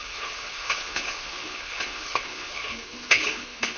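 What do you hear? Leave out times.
Onions, garlic and chilli bean paste sizzling in oil in a wok while being stir-fried with a metal spatula.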